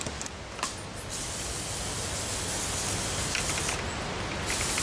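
Hand-pumped garden pressure sprayer misting neem oil solution onto a tomato plant: a steady hiss starts about a second in, eases off briefly near the end, then resumes.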